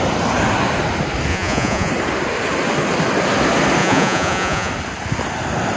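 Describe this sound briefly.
Small ocean surf breaking and washing up a sandy beach, the sound swelling and easing as each wave comes in, with wind buffeting the microphone.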